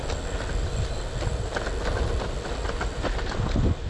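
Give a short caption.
Brompton folding bike on the move, its small tyres rumbling and crackling over gravel with scattered clicks, and wind buffeting the microphone.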